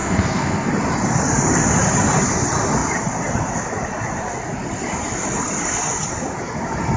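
Heavy storm waves surging and breaking: a steady rush of churning surf whose hiss swells twice.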